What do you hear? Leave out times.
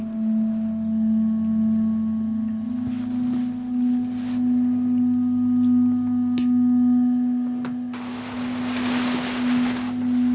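A low sustained drone holding one note, with fainter held tones above it that change pitch slowly.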